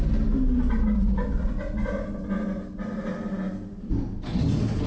Aufzug im Rathaus Neukölln, bis zu 6. Stock und zurück